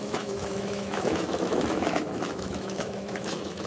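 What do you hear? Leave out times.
Upright vacuum cleaner running with a steady motor hum, with rapid clicks and crackles throughout as small hard bits of debris are sucked off the carpet and rattle into the dust bin.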